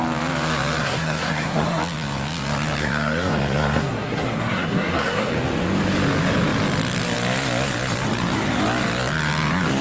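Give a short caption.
Motocross bike engines revving up and down, several machines overlapping as they accelerate and back off.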